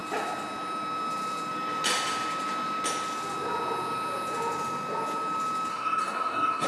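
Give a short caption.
Flexographic paper cup printing machine running.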